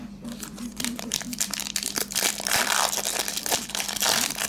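Foil trading-card pack crinkling and tearing as it is ripped open by hand, the crackle building from about a second in and thickest in the second half.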